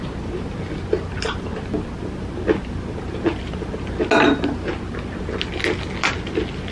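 Wooden chopsticks clicking and scraping against a plate and bowl, and lettuce leaves rustling as a lettuce wrap is folded. Light clicks are scattered throughout, with one louder clatter about four seconds in.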